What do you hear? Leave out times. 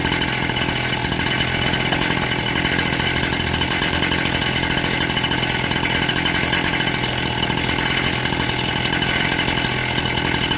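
An engine running steadily at a constant speed, its pitch and level hardly changing.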